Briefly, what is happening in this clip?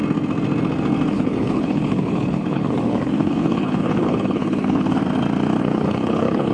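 Several small two-stroke moped engines running together, a loud, steady mix of idling from a group of mopeds.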